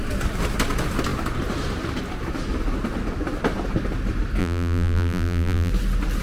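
Outdoor street ambience on a cobbled market square: a steady low rumble with a faint noise haze and a couple of light clicks, about a second and about three and a half seconds in.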